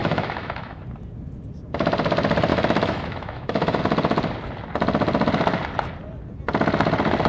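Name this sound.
machine gun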